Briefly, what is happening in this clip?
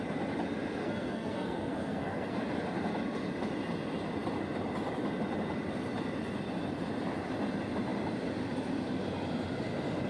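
Double-stack container cars of a CSX intermodal freight train rolling past close by: a steady rumble of steel wheels on the rails that does not let up.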